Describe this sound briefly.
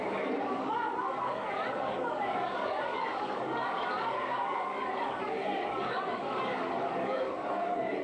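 Crowd chatter: many guests' overlapping conversations blending into a continuous babble at an even level, with the reverberation of a large hall.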